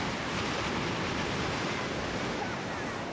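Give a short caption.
Rushing water.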